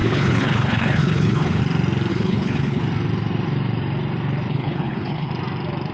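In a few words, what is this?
motorcycle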